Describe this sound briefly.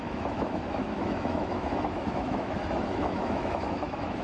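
Vande Bharat Express electric multiple-unit train passing close by at speed.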